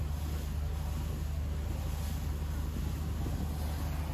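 Tour boat's engine running steadily under way, a loud low drone heard on board.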